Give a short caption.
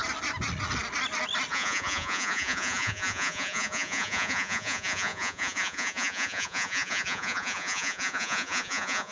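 A flock of domestic ducks quacking, with many rapid calls overlapping without pause.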